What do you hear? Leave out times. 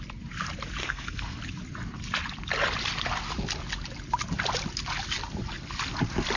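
Water sloshing and splashing in a shallow muddy pool as hands grope through it for fish, with many irregular small splashes and clicks and no steady rhythm.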